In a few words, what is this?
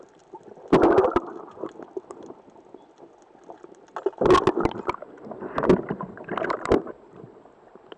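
water splashing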